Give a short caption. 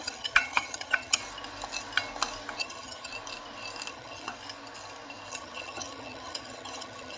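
Wooden spatula stirring sugar and water in a glass saucepan to make caramel syrup, with frequent light taps and scrapes against the glass over a steady background hiss.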